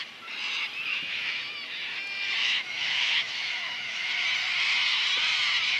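A dense chorus of many small birds calling and trilling over one another, with no single call standing out.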